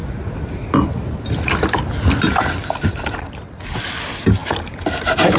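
Hands wrapping pieces of raw liver in caul fat on a wooden cutting board: irregular soft clicks and rustles of the moist meat and fat, starting about half a second in.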